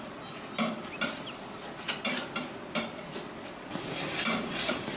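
Paint being worked on a studio palette with a small hand tool: irregular short scrapes and clinks, spaced a fraction of a second to a second apart.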